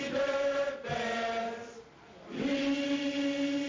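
A group of voices chanting in unison on long held notes, in two phrases with a short dip between them.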